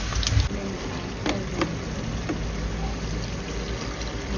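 Mutton cooking in a pot, a steady sizzling and bubbling, with a few light knocks scattered through the first half.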